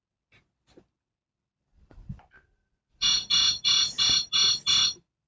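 A rapid run of six high-pitched beeps, about three a second, starting about three seconds in.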